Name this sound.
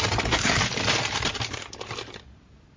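plastic wrapper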